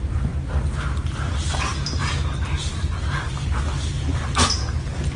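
Soft whimpers and snuffles from a dog nuzzling a small monkey at play, over a steady low hum, with one sharp click about four and a half seconds in.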